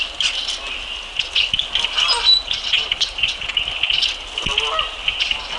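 A flock of red-winged blackbirds and other blackbirds calling at a feeder: a dense, steady chatter of short high calls, with a few lower, curving calls. Sharp knocks come twice, one under two seconds in and one near five seconds.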